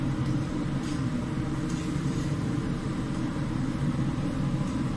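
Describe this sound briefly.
A small motor humming steadily, with a few faint clicks scattered through it.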